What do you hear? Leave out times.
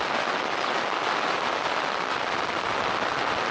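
Heavy rain falling steadily on a flooded pond and puddled road, a dense even hiss of drops hitting water.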